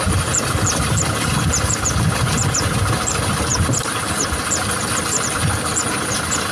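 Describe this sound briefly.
Kubota tractor's diesel engine idling steadily while the tractor stands in a flooded paddy.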